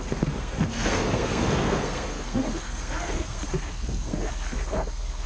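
Small waves washing up the sand and sloshing around a plastic sit-on-top kayak's hull as it comes in through the shallows to the beach, with scattered splashes and knocks and a swell of surf about half a second in. Wind buffets the microphone throughout.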